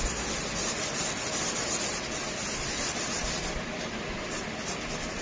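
A cloth duster wiping marker writing off a whiteboard in repeated back-and-forth rubbing strokes, which thin out in the last couple of seconds.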